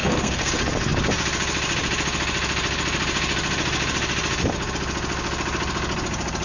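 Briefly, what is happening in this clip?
A boat's engine on a bagang lift-net fishing boat running steadily with an even, rapid pulse.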